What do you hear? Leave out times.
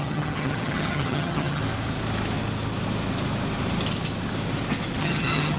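Scania MaxCi low-floor city bus engine running under way, heard from inside the passenger cabin. Its low note steps up and down as the bus pulls away and changes speed, with a few short clicks or rattles.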